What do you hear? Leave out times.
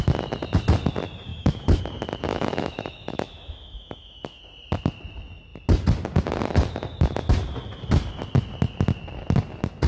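A fireworks display: aerial shells bursting in rapid, irregular bangs.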